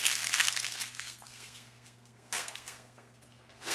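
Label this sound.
paper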